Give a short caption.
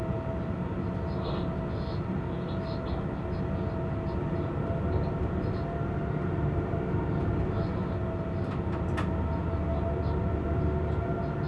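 Cab of a BR 186 (Bombardier TRAXX) electric locomotive running at speed: a steady rumble of wheels on the rails with a constant whine from the drive, and light ticking throughout.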